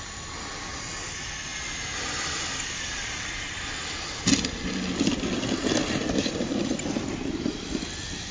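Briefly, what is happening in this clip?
Electric RC model plane, an E-flite Carbon-Z Cub, gliding in to land with its motor and propeller whining faintly.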